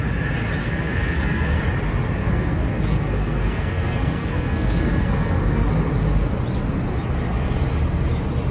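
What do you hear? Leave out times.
Small birds chirping in short, scattered calls over a steady low outdoor rumble.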